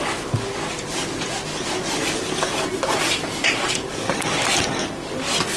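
Steel palette knife pressing and spreading thick oil paint across a canvas: soft scraping and rubbing, with a few light clicks.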